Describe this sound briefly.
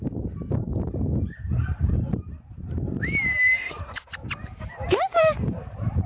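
Low wind rumble on the microphone.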